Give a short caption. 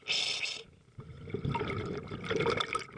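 Scuba diver breathing through a regulator underwater.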